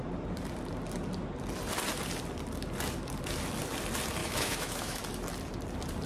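Clear plastic packaging crinkling and rustling as bagged clothes are handled, in an irregular crackle.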